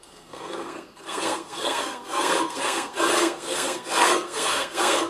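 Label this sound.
hand saw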